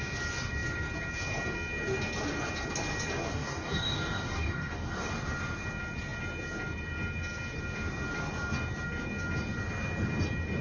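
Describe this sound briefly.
Freight cars of a manifest train rolling steadily past: a continuous rumble and rattle of wheels on the track, with clickety-clack over the rail joints.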